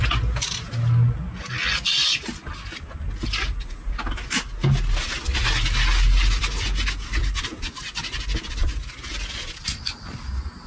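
Paper towel rubbing and wiping over the metal of a refrigerator compressor head, cleaning off oil with alcohol: irregular scrubbing and rustling, with a few light clicks.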